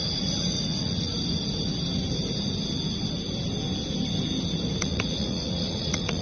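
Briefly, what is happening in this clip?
A steady chorus of insects, several high, unbroken tones.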